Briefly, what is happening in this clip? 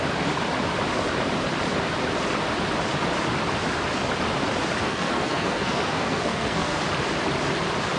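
Rocky stream rushing over boulders and small cascades: a steady, unbroken rush of water.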